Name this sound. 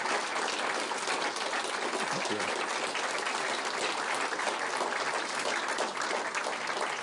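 applause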